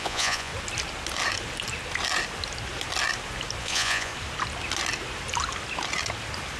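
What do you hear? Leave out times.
Wooden ladle stirring and scraping in a small bowl of liquid, an irregular run of quick scrapes, knocks and dribbles.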